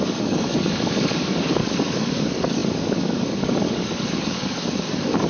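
Steady wind rumble buffeting the microphone, mixed with small waves washing onto the beach.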